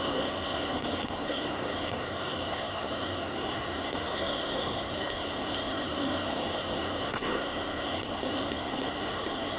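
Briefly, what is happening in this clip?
Wood fire crackling in a metal fire grate.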